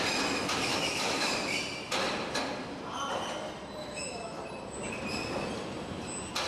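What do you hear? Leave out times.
Steel coil being handled with an overhead crane.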